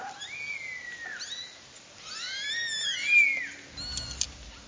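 Very young British shorthair kittens mewing: about four thin, high-pitched cries that rise and then fall, the loudest near the middle. A soft low bump with a few clicks comes about three and a half seconds in.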